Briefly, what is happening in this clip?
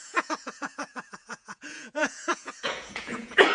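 A woman giggling: a quick run of short, breathy laugh pulses.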